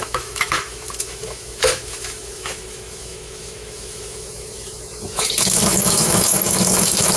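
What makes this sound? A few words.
water tap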